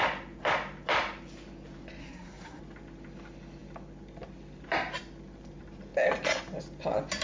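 Chef's knife striking a wooden cutting board as avocado is sliced: three quick knocks near the start, one more about four and a half seconds in, then a rapid run of knocks and clatter near the end.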